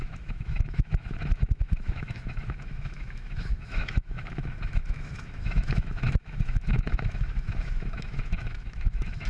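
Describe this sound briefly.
Mountain bike riding fast down a wet, stony singletrack: tyres rolling over gravel and rocks while the bike rattles and clatters over bumps, with a steady low rumble of wind on the microphone.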